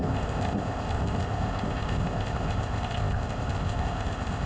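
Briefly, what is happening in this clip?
Inside the cab of a 1929 Ford Model A pickup on the move: the four-cylinder engine and drivetrain are running with a steady low rumble, mixed with wind and road noise.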